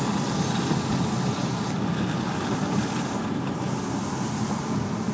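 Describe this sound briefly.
Corvette C5's 5.7-litre V8 and road noise heard from inside the cabin while driving.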